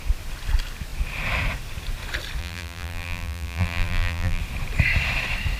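Fishing reel being cranked in three short whirring bursts, with scattered clicks and a low rumble underneath, as a largemouth bass is reeled in and lifted from the water.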